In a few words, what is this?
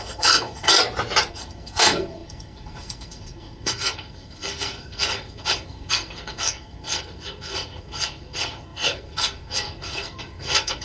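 hand tools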